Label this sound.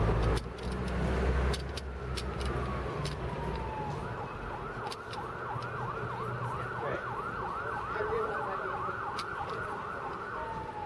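siren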